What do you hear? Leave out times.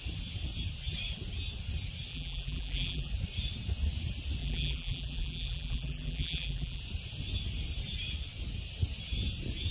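Summer forest ambience: a steady, high-pitched insect chorus that swells and pulses, over a low rumble of wind on the microphone.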